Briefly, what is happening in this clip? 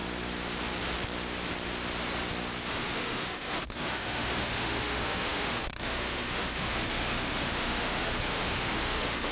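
Loud, steady hiss of static from an analog FPV video link's audio channel.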